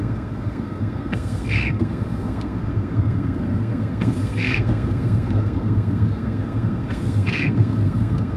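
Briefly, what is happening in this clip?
Steady low rumble of a car's engine and tyres on a wet road, heard from inside the cabin.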